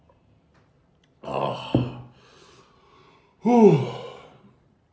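A man's loud breathy gasp, then a voiced sigh whose pitch rises and falls: two hard exhalations.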